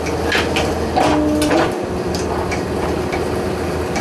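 A few light, irregular plastic clicks and taps from hands working on an Apple StyleWriter inkjet printer, bunched in the first two seconds, then quieter. A faint steady hum runs underneath.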